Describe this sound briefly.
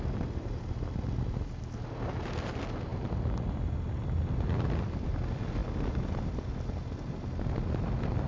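Wind rushing over the microphone with the steady low drone of the vehicle carrying it along a paved road.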